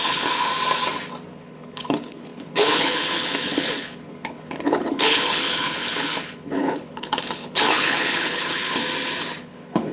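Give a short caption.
Cordless drill-driver backing out four screws from the spotlight's plastic housing.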